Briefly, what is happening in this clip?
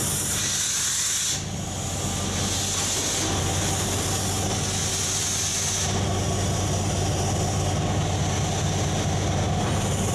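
Steam locomotives standing under steam: a steady low hum and rumble, with hissing steam that swells and fades several times.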